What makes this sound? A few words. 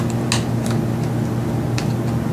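pry tool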